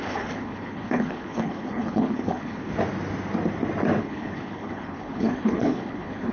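Irregular clicks and knocks of a hand tool working the seat-hinge bolts of an electric scooter. The sharpest knock comes a little past halfway and two more come near the end.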